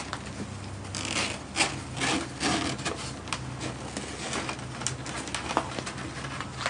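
Strands of hard-laid cord being handled and spread out by hand: soft, irregular rustling and rubbing with a few light clicks.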